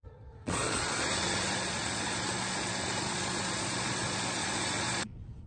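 Electric mini chopper (hand-blender chopper attachment) running steadily for about four and a half seconds, its blades grinding Oreo cookies to a powder, then switched off suddenly.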